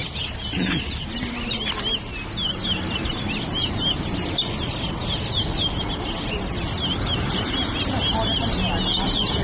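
Towa-towa (chestnut-bellied seed finch) singing in a cage: a quick, unbroken run of short, high chirping notes repeated over and over, over a low steady background noise.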